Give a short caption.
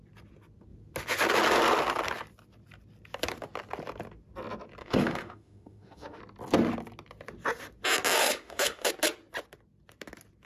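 Rubber balloons being handled and cut open with scissors.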